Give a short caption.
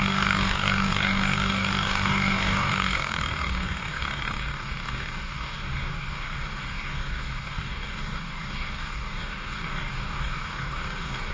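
Cessna 150's Continental O-200 four-cylinder engine and propeller running at low taxi power.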